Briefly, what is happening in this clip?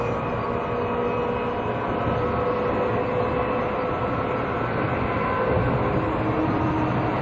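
Seibu New 2000 series electric train running, heard from inside the car: steady wheel and rail noise with the even whine of its chopper-controlled traction motors.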